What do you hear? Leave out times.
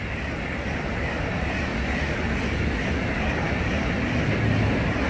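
KTX-I high-speed train passing through a station at about 200 km/h.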